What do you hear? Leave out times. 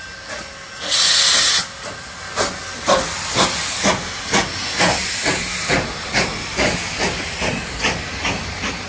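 Steam locomotive starting off: two loud bursts of steam hiss.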